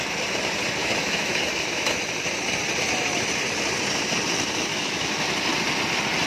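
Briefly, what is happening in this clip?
Engine-driven corn sheller running steadily, a continuous unbroken machine noise.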